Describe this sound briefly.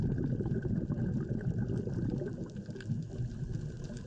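Scuba diving heard through an underwater camera: a continuous low gurgling rush of a diver's regulator and exhaled bubbles, surging unevenly.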